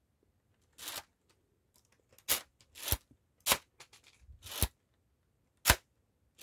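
Mechanism of a semi-automatic rifle built from LEGO bricks clacking as the trigger is worked over and over: about seven sharp plastic snaps at uneven intervals, some crisp and some a little drawn out, as the reversor cycles the action.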